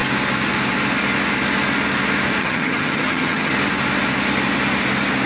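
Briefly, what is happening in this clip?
Band sawmill machinery running steadily, idling with no cut under way.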